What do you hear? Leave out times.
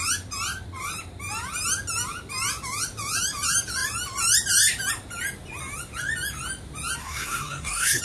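Young butcherbirds begging for food.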